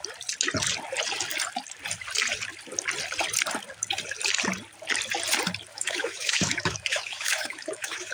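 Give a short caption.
Water splashing and trickling around a Pelican Argo 100XR kayak as it is paddled, with irregular drips and small slaps of water against the hull.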